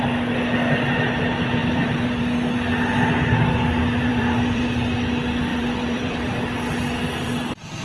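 Airport apron noise: a steady roar of jet engines with a constant low droning hum. It cuts off abruptly about seven and a half seconds in, giving way to quieter background rumble.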